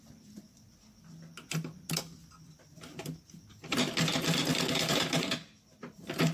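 Old black domestic sewing machine stitching in two quick runs of rapid needle strokes, the first starting about three and a half seconds in and lasting about a second and a half, the second starting near the end. Two light clicks come about one and a half seconds in.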